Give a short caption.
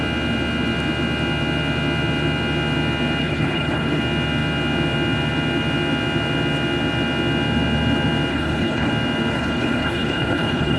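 Cabin noise of a Boeing 737-800 in its climb after takeoff: the CFM56-7B turbofan engines give a steady rushing drone with several steady high whining tones above it, heard from inside the cabin.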